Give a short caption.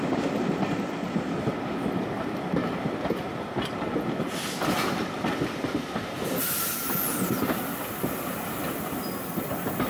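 Heritage railway carriage running over jointed track, wheels clattering steadily.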